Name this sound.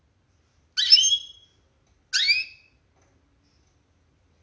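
goldfinch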